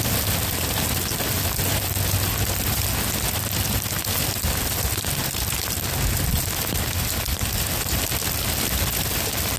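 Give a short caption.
Steady rain, a dense patter of many small drops hitting the ground and rocks.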